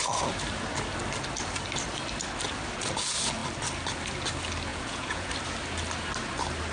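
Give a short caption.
A pug licking and lapping food from a small bowl: irregular wet smacks and clicks of its tongue and mouth.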